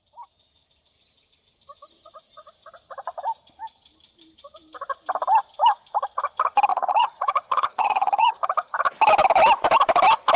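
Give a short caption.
White-breasted waterhen (ruak-ruak) calling.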